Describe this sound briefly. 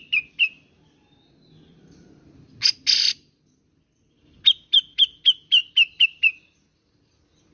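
Grey-cheeked bulbul (cucak jenggot) singing.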